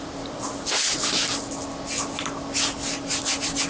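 Watercolour brush rubbing across textured paper: one longer stroke about half a second in, then a quick run of short strokes in the second half.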